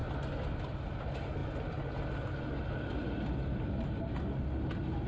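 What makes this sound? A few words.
train wagons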